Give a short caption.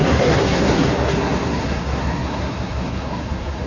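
Freight train of covered hopper cars rolling past close by, steel wheels on the rails.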